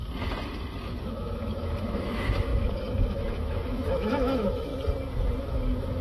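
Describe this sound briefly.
RC rock crawler's brushless motor and geartrain whining faintly at crawling speed, the pitch wavering with the throttle, over low wind rumble on the microphone.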